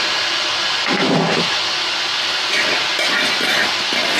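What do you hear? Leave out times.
Glass teapot, cup and jars being set down and moved on a wooden table: light clinks and knocks.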